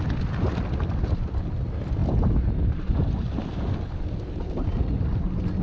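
Mountain bike rolling over a gravel track: tyres crunching on loose stones, with frequent small knocks and rattles from the bike, under loud wind rush on the microphone.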